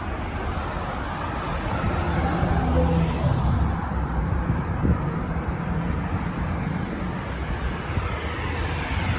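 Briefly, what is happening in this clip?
Road traffic: cars passing one after another on a multi-lane road, their tyre and engine noise swelling and fading as each goes by over a steady low rumble.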